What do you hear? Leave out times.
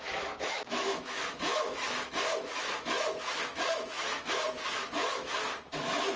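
Handsaw ripping down the grain of a softwood timber clamped in a bench vise, cutting kerfs in the timber's end. The strokes are steady and evenly repeated.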